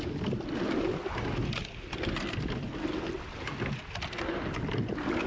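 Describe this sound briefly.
Rowing eight under race pressure: water rushing along the hull and off the oar blades, with repeated knocks of oars and gates through each stroke.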